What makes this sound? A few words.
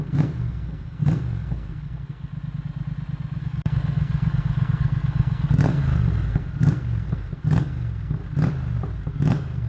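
motorcycle exhaust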